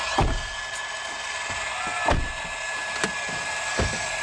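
Three heavy thumps with a few lighter knocks between, from the body of a car, over the steady low hum of its idling engine.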